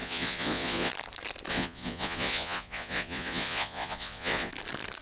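Shiny foil blind bag crinkling and crackling in irregular bursts as fingers grip, squeeze and pull at it.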